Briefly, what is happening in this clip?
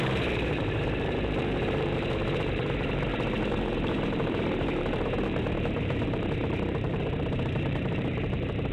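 Snowmobile engine running loud under way, its pitch wavering up and down with the throttle.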